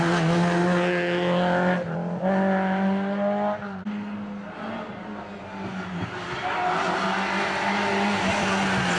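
Rally car engines at hard throttle, pitch climbing and dropping back as they change up through the gears. There is a sudden break about halfway, and the engine sound dips for a few seconds before building again.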